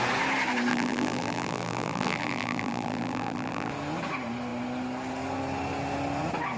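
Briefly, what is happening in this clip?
Pickup truck's 1.9-litre turbo-diesel engine on a drag strip.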